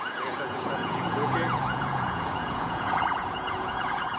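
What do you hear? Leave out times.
Emergency vehicle siren over road traffic.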